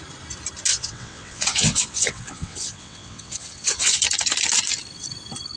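Dry leaf crackling and rustling as it is picked up and handled, in quick crisp crackles: a few about one and a half seconds in, then a dense run around three and a half to four and a half seconds in.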